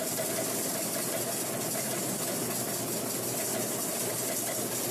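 Wire whisk beating egg yolks in a stainless steel bowl over simmering water, a rapid steady run of scraping ticks as the yolks are cooked into a foamy sabayon for hollandaise. A steady hum lies underneath.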